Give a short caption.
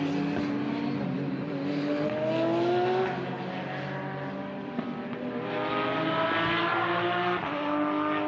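GT3 race car engines at full throttle on a circuit, the pitch climbing and dropping back with each gear change as cars accelerate past.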